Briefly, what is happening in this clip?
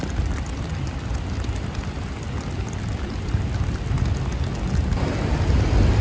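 Steady rain and rushing water, changing abruptly several times as short storm shots cut from one to the next.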